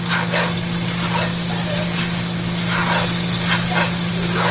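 Potatoes frying in olive oil in a pan, a steady sizzle over a constant low hum.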